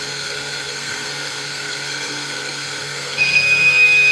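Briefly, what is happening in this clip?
Small gear motor of a model's wheel running with a steady hum.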